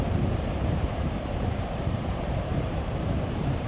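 Water pouring over a river weir's gates into foaming water below, a steady rushing noise.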